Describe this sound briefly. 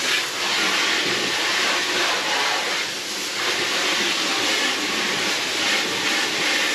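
Garden hose spray nozzle jetting water onto vinyl boat seat cushions: a loud, steady hiss of spray, rinsing off hydrogen peroxide cleaner.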